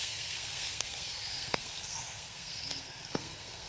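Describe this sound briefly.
Outdoor forest ambience.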